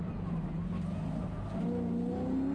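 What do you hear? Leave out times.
A race Mustang's Coyote-swapped V8 heard from inside the cockpit, pulling hard from a slow corner and rising in pitch through several upshifts.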